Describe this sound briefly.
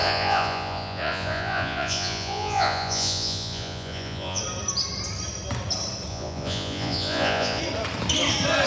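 Basketball bouncing on a hardwood gym floor during live play, with scattered shouts and calls from players and spectators echoing in the gym.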